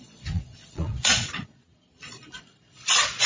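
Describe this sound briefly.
Off-screen kitchen handling noises: rustling and a few sharp knocks and clatters.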